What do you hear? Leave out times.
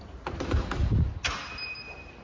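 Glass lobby doors being opened and passed through.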